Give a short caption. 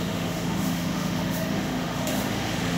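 A steady low mechanical hum, even in pitch and level, with a few faint light ticks.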